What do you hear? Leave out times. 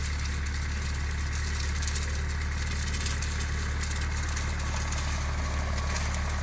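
Tractor engine running steadily at low revs as it pulls an orchard sweeper down the row, growing gradually louder as it comes closer.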